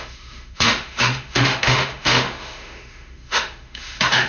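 Steel exhaust pipe sections being pushed together and fitted by hand, knocking and clanking metal on metal: about five sharp knocks in quick succession in the first half, then two more near the end.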